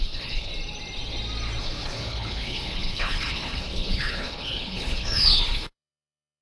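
Birds chirping and trilling over a low background hum, with a loud high chirp sweeping down about five seconds in. The sound then cuts off abruptly to silence.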